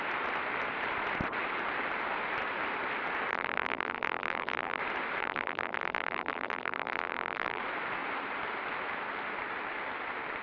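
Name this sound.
applause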